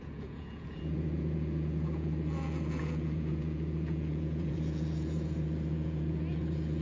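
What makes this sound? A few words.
drilling rig engine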